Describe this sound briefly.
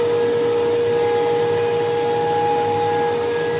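Holztek RT1325V CNC wood router running: the spindle holds a steady whine while it routes grooves in a board.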